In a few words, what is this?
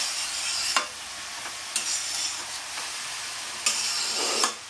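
stirring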